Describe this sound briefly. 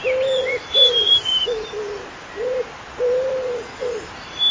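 Birdsong.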